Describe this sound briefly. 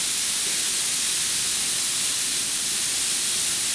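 Fish-feed pellet processing machinery running: a steady, unbroken hiss with a low rumble underneath, from the rotating flavouring drum and its motors and blowers.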